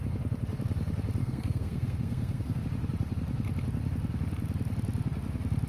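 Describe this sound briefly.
Motorcycle engine running steadily on the move.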